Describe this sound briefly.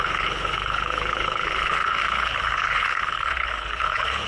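On-board sound of a vehicle running along a winding road: a steady mix of engine and wind/road noise.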